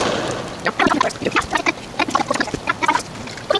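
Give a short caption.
Fowl calling: many short calls in quick runs, one after another.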